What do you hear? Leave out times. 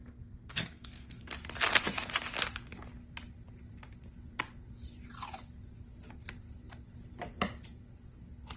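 Kraft paper bag being folded and creased by hand.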